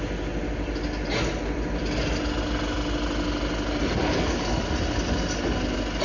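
Construction-site sounds: a steady engine hum with a few sharp knocks, about four, the loudest near the end.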